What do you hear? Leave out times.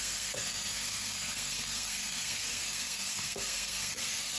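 Seafood and sliced onion and tomato sizzling steadily in a hot frying pan as they are stirred.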